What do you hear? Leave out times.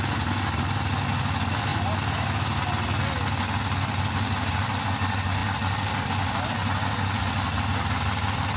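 Mega truck engine idling steadily and unchanging while staged for a run, with spectators talking over it.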